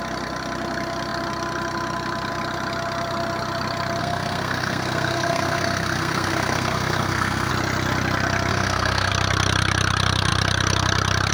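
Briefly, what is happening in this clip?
Old Massey Ferguson tractor's diesel engine running steadily under load, driving a tube-well water pump through its PTO shaft and universal joint.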